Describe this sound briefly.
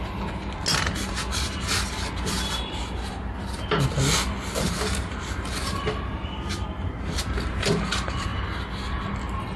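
Clicks, taps and rubbing of copper refrigerant pipes and brass flare-nut fittings handled onto the service valves of a split AC outdoor unit.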